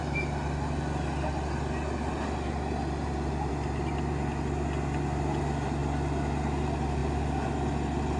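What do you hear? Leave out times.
Heavy diesel engines of earthmoving machinery running steadily, their pitch shifting slightly now and then.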